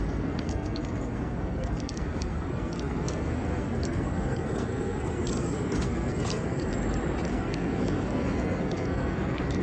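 Street traffic noise: a steady hum of cars on a city road, with scattered light clicks over it.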